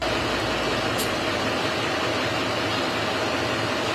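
Steady outdoor background noise with a faint steady hum, cutting in abruptly just after the start.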